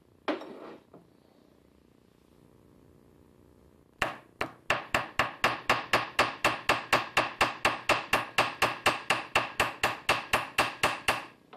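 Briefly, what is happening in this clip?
Hammer striking a reciprocating saw blade clamped in a steel bench vise.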